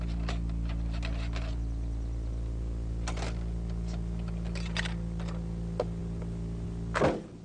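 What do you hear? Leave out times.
Muzzle-loading rifles being reloaded: scattered light clicks and knocks from the ramrod and from handling the guns, over a steady hum.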